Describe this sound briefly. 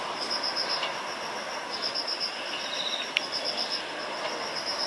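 Insects chirping in repeated bursts over the steady running noise of an Ohmi Railway 800 series electric train moving away along the track.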